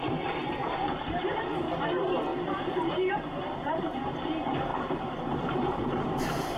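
Bus cabin sound played back from a low-quality video: steady engine and road rumble with rattling, and people talking over it. It sounds thin, with a few clicks near the end.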